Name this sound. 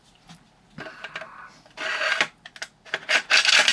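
plastic parts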